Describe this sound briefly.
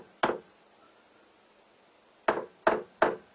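Light hammer taps on a lathe's loosened top slide, nudging it about a tenth of a millimetre to set it parallel with the bed.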